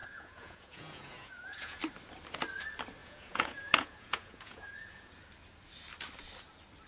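Metal wire grill basket clicking and rattling as it is handled and opened, sharpest about three and a half seconds in. A bird repeats a short whistled call every second or so in the background.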